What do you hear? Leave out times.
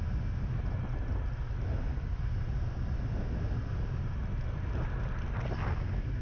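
Snowmobile running steadily at speed, its engine and track noise mixed with heavy wind buffeting on the microphone, most of the sound a constant low rush.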